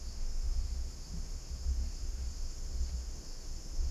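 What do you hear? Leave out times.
Steady high-pitched chorus of insects singing in a field at dusk, over an uneven low rumble of wind on the microphone.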